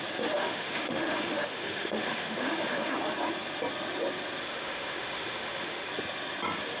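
Garlic-ginger paste and onions sizzling in hot oil in a pot, bhuna-style, while a spoon stirs and knocks against the pot. The knocks and scrapes stop about four seconds in, leaving a steady sizzle.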